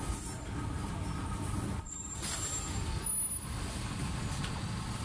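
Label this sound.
pneumatic valve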